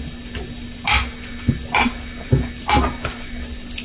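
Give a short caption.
Metal spoon clinking against a ceramic bowl while eating cereal with milk: a handful of irregular sharp clinks.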